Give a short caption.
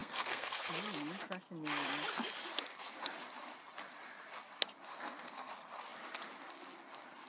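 Rustling of tall grass and handling noise from the rod while a small bass hooked on a frog lure is brought in, with insects chirring steadily behind.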